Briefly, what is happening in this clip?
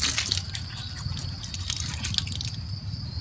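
Teeth being brushed with a toothbrush, with water and toothpaste foam dripping and splashing from the mouth onto the ground.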